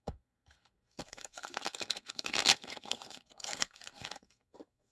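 Plastic wrapper of an O-Pee-Chee hockey card pack crinkling as the cards are slid out of its pre-clipped top, about three seconds of dense crackle. A light tap comes just before it.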